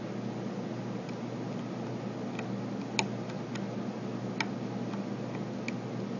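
Scattered small metallic clicks and ticks as a precision screwdriver works the tiny screws in an iPhone 4's metal midframe, the sharpest about two and a half seconds in. A steady low hum runs underneath.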